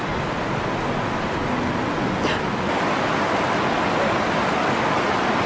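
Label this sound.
noise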